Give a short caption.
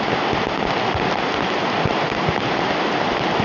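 Steady rain falling.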